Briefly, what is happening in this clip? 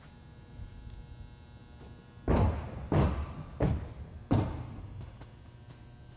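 An athlete's feet striking the runway in alternate-leg bounds from a standing start.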